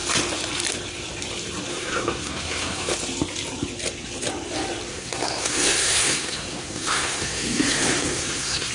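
Goat grazing on long grass: irregular tearing of grass stems and chewing, with scattered crackles and a sharper click about eight seconds in.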